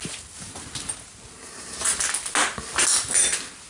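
A run of short, sharp scuffing and crunching noises close to the microphone, the loudest few packed together in the second half. They come from someone moving about with the camera through a derelict house.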